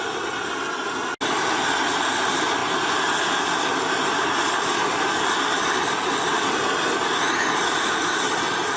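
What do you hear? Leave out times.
Hose-fed gas torch burning with a steady rushing roar as its flame heats the ground face of an anvil before hardening.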